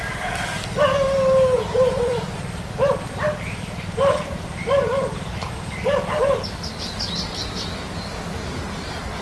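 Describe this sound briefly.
A chicken calling.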